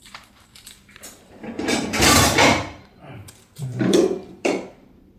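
Handling noise from cutting vegetables by hand with a knife: a loud rustle about a second long near the middle, then a few short knocks near the end.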